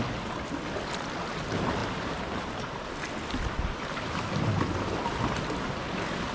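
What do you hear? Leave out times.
Sea water lapping and splashing against the rock walls around a sea kayak, a steady wash with a few louder splashes.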